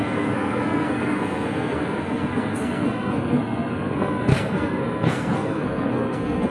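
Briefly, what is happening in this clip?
Steady running noise of a passenger train heard from inside the coach as it moves along the track.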